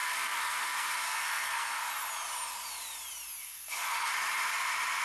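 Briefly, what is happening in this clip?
Bosch GSB 20-2RE hammer drill's brushed motor running free at full speed with a steady high whine.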